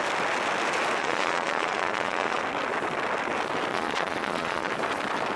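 Steady rushing of wind and water heard from a moving boat at sea, with no engine tone standing out.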